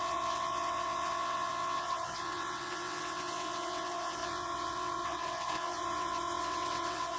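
CNC milling machine's end mill cutting aluminium under flood coolant: a steady whine of spindle and cutter over the hiss of coolant spray, with a brief break about five and a half seconds in.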